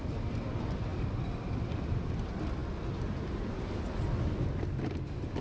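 Steady hall ambience of a busy indoor trade fair: a continuous low rumble with indistinct voices of visitors.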